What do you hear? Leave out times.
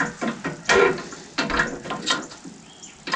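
Drill-press chuck being worked by hand with a chuck key to swap the drill bit for a countersink.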